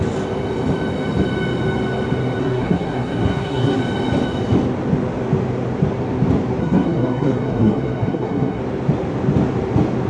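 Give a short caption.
Hitachi Class 395 Javelin electric multiple unit pulling away and passing close by, with a steady electric hum from its traction equipment.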